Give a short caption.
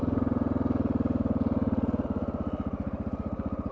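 Honda XR650L's single-cylinder four-stroke engine running under way with a steady, evenly pulsing exhaust beat.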